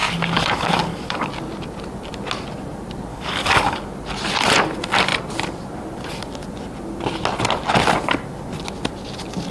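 Sheets of paper rustling and crinkling as they are handled and turned close to a desk microphone, in three short bouts: about half a second in, around the middle, and near the end.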